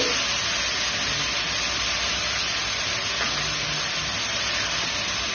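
Pumpkin greens frying in hot oil in a kadai: a steady sizzling hiss.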